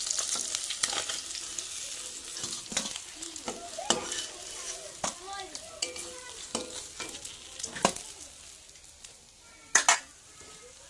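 Katla fish frying in oil in a kadai, the sizzle fading away, while a metal spatula scrapes and clinks against the pan as the fried pieces are lifted out. Two sharp knocks come near the end.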